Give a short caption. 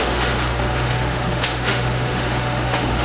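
Radio-controlled model excavator working.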